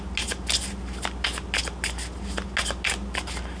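Tarot cards being shuffled by hand: an irregular run of light card clicks and slaps, several a second, over a faint steady low hum.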